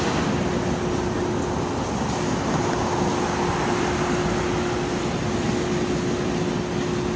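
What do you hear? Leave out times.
Long freight train rolling past, its railcars rumbling on the rails with a steady hum over the noise.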